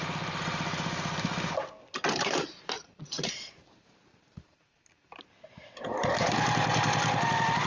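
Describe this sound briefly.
Electric sewing machine topstitching along a zipper in two long runs.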